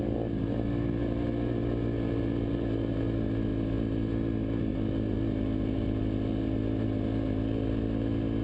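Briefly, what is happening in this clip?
Yamaha four-stroke dirt bike engine running under way.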